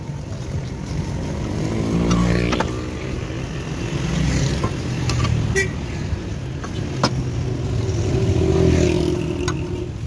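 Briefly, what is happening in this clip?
Street traffic.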